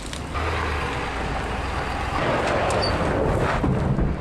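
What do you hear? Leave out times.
Ford F-250 Tremor pickup with its 6.7-litre high-output diesel driving off-road in two-wheel drive.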